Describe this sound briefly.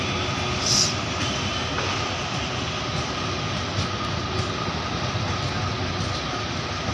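Indian Railways DEMU diesel train running past: the power car's engine and wheels on the rails grow louder as it draws near.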